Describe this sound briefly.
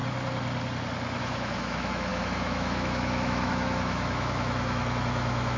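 Engine of a Silverdalens Mekaniska Atlet 6-ton forklift running as it drives, with a wavering whine above the engine note.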